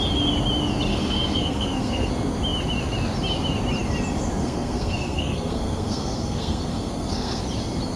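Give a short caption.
Birds calling: runs of short, high, down-slurred notes repeated all through, over a steady low rumble of wind or outdoor noise.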